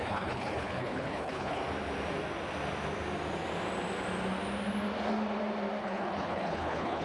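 Turbocharged diesel engine of a Super Farm pulling tractor running loud at the line. From about three seconds in, the turbo whine climbs steeply in pitch as the engine comes up in revs.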